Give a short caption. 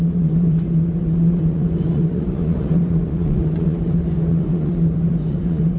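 Airbus A330-900neo's Rolls-Royce Trent 7000 engines heard from inside the cabin over a steady rumble: a whine holds a low pitch.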